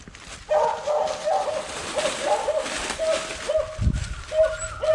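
Beagle yipping over and over in short, high, pitched notes, about two to three a second, starting about a second in, over rustling in dry leaves and brush.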